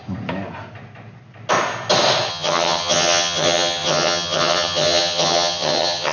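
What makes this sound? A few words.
hammer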